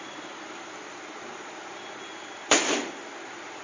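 An inflated rubber balloon bursting with one sharp pop when pricked with a pointed tip, about two-thirds of the way in.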